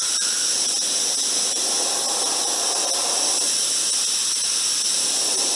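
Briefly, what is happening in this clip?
Gravity-feed airbrush spraying white paint, a steady hiss of compressed air.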